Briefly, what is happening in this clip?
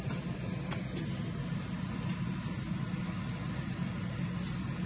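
Steady low rumble, even in level throughout, with no distinct knocks or other events standing out.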